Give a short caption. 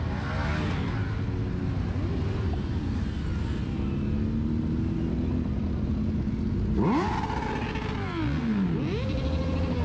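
Motorcycles riding past in a parade, many engines running together with repeated revving and engines rising and falling in pitch as they pass.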